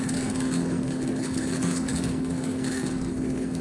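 A steady low machine hum holding one constant pitch, with a faint light scraping over it.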